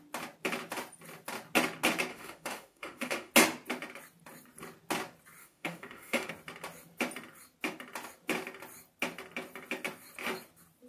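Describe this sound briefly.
Spatula scraping and clicking against a kadhai as poppy seeds are stirred and dry-roasted, in quick irregular strokes.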